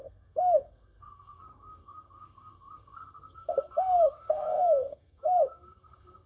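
Spotted dove cooing: two phrases of three or four low, arched coos, the long middle coo sliding down in pitch, the second phrase about three seconds in.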